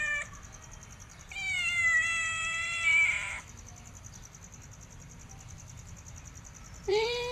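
Calico cat meowing three times. The first call falls in pitch and ends under half a second in. The second is a long meow of about two seconds. The third starts near the end, rising and then holding.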